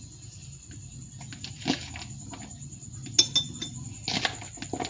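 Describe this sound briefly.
Irregular clinks and knocks of a glass jar being handled as sliced onions are tipped into it from a plastic bowl, with separate sharp taps scattered throughout.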